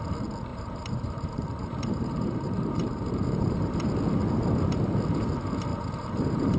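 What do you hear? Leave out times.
Wind buffeting and road noise on a handlebar-mounted GoPro on a moving bicycle.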